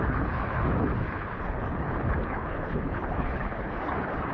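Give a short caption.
Wind buffeting the microphone: a steady, rough rumble with noise hissing above it.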